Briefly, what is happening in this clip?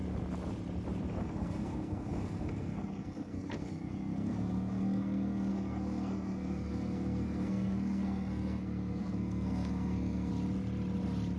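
Small outboard motor pushing a dinghy along at a steady cruising speed.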